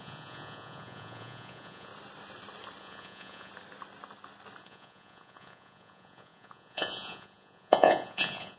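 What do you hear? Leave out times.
Boiled chickpeas tipped from a steel bowl into a pan of fried masala and scraped in with a wooden spatula over a faint sizzle.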